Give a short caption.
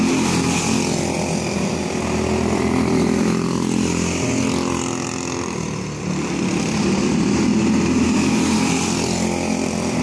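Quarter midget race cars' small single-cylinder Briggs & Stratton Animal four-stroke engines running at racing speed around a small dirt oval.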